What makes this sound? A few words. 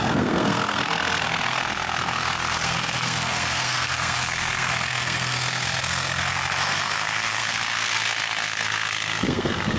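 aircraft engine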